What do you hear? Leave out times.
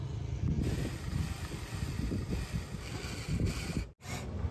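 Huina 593 remote-control toy excavator at work: its small electric motors and gearboxes whir, with scattered clunks and rattles as the bucket scoops and carries rubbish.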